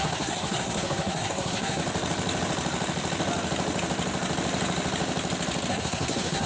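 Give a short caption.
Small wooden motorboat's engine running steadily underway, with a fast, even pulse and a hiss of water and wind over it.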